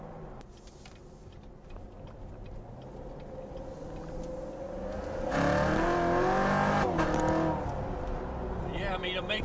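The 2016 Corvette Z06's supercharged V8, heard from inside the cabin while driving. About five seconds in it grows louder for a couple of seconds as the car accelerates, its pitch climbing, then falling back as it eases off.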